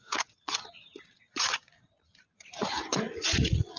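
Hurried footsteps on a paved road together with camera handling noise: irregular sharp scuffs and knocks, densest and loudest about two and a half to three and a half seconds in.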